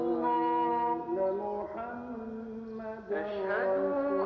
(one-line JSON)
{"title": "Jaww, Bahreïn - Mosquées de Jaww - Bahrain - appel à la prière de 18h28", "date": "2021-06-06 18:28:00", "description": "Mosquées de Jaww - Bahrain - appel à la prière de 18h28\nEnregistrement de l'appel à la prière des 2 mosquées de la ville.", "latitude": "26.00", "longitude": "50.62", "altitude": "7", "timezone": "Asia/Bahrain"}